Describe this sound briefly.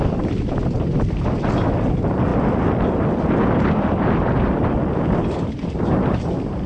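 Wind rushing over a helmet-mounted camera's microphone, mixed with the rumble and rattle of a Scott Gambler downhill mountain bike's tyres and frame over rocky, leaf-covered singletrack. One sharp clack late on.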